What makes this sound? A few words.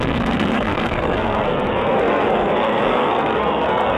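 passing train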